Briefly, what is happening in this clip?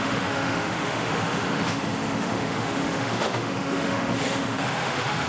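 Diesel tractor engines working under load while dozing soil: a New Holland TS90 with a front blade, with a Kubota tractor working nearby, in a steady, loud engine drone.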